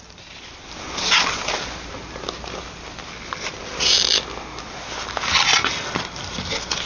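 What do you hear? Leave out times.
Gloved hands preparing food make separate bursts of crinkling and tearing.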